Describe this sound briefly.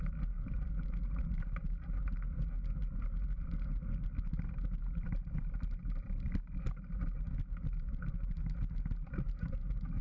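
Steady, loud ride noise of a vehicle travelling fast along a bumpy dirt trail: a constant drone with many small clicks and knocks from the bumps.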